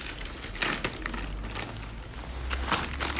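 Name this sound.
rustling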